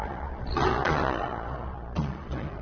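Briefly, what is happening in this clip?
Squash rally.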